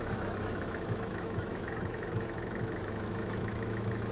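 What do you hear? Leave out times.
A vehicle engine idling steadily with a low, even hum.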